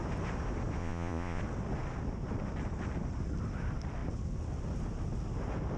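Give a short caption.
Strong wind buffeting the action camera's microphone while kite landboarding in a 10–15 knot wind: a loud, steady, rumbling rush.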